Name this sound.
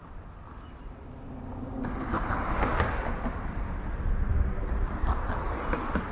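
traffic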